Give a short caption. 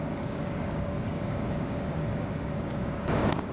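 Steady outdoor background noise like distant traffic, with a faint steady hum.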